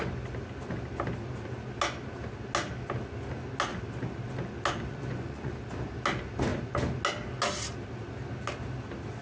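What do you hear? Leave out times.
Metal bench scraper tapping and scraping against a marble slab as crumbly dough is gathered: scattered sharp clicks.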